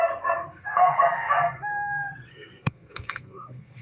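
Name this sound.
rooster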